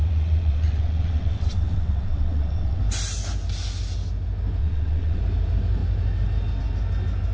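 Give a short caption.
BNSF double-stack intermodal freight train rolling past, a steady deep rumble of its railcars and a locomotive.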